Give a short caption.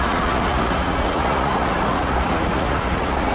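Freight train receding down the line, the rolling rumble of its wagons on the rails steady and slowly fading.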